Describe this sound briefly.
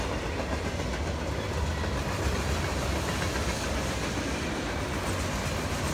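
Freight train cars (container gondolas, covered hoppers, tank cars and boxcars) rolling steadily past, their steel wheels running on the rails with a continuous rumble.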